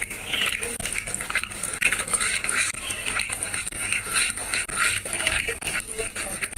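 Close-miked eating sounds: a continuous run of wet clicks and smacks from chewing grilled chicken and from fingers tearing meat off the whole bird.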